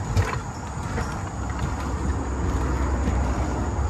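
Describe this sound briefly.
Steel wheels of a pedal-powered rail bike rolling along old jointed rail.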